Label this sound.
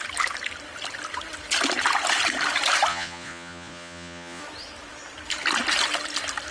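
water splashing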